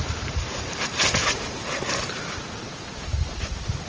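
Handling noise of a small fabric pouch on a paracord line as a rock is worked into it: soft rustling, with one short, sharp rustle about a second in.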